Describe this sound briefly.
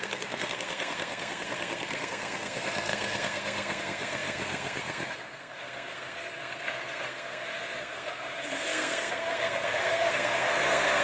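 Heavy-haul superload truck's diesel engine running, growing louder as it comes closer.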